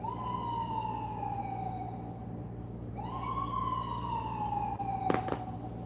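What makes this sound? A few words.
siren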